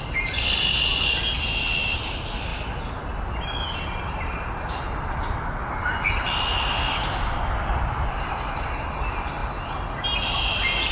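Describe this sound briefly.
Songbirds singing in the open.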